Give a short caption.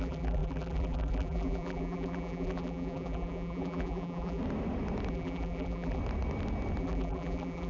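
Steady engine noise of an aircraft heard from on board, with a constant high whine over a dense rumble.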